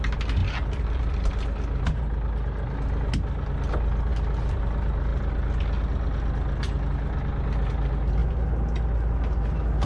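Small fishing boat's engine and deck machinery running steadily with a low drone, while the longline is hauled. Scattered sharp clicks and knocks sound over it, the loudest about one and a half seconds in.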